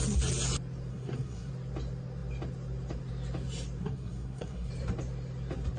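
Electric toothbrush buzzing during brushing, switched off about half a second in; then faint rustling and small clicks of cloth being handled.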